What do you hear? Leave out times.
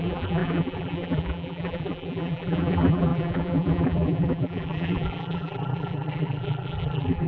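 Motorcycle engine running while riding, with wind rushing over the microphone.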